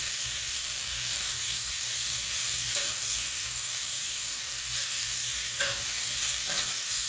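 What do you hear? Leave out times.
Pork loin chops sizzling in hot fat in a cast iron skillet, a steady frying hiss.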